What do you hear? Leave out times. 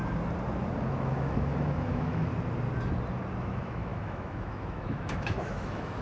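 Steady road-traffic rumble.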